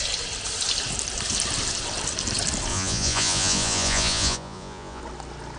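Marinated chicken pieces sizzling as they are dropped one by one into hot oil in a wok for deep-frying: a steady hiss. It cuts off abruptly about four and a half seconds in, leaving only a faint low hum.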